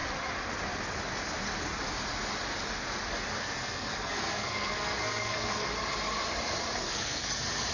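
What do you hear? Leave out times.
Dalian's old-type tram car running past close by on its street track.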